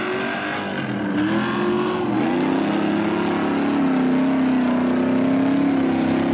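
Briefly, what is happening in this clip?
Big mud trucks on huge tyres running through a mud pit, their engines revving hard.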